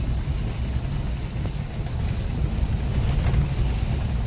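A car driving slowly over a rough, muddy dirt road, heard from inside the cabin: a steady low rumble of engine and road noise.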